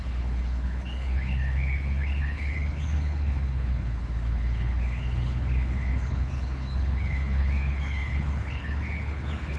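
Small songbirds chirping repeatedly in the tree canopy over a steady low rumble.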